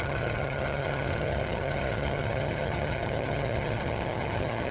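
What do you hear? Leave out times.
Small air-cooled single-cylinder engine of a 1901 Indian Camelback replica being started.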